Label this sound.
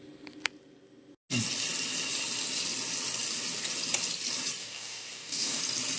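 water tap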